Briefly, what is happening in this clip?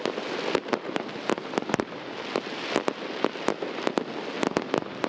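Aerial fireworks display.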